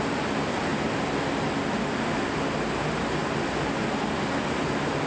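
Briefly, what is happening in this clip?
Kinkisharyo light rail train coming to a stop.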